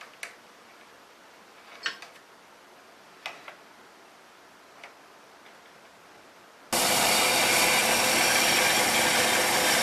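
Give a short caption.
Light metallic clicks and taps as a nut is turned onto the billhook's threaded steel tang.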